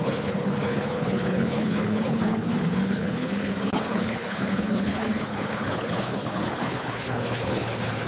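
Engines of several banger-racing stock cars running as they circle the oval track, with wavering engine tones over a steady noise.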